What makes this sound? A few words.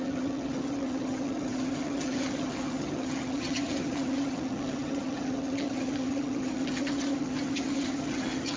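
ship machinery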